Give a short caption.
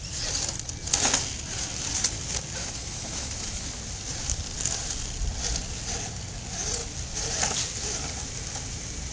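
Radio-controlled rock crawler climbing over boulders: its small electric drive whirs in short spurts while the tyres and chassis scrape, click and knock against the rock.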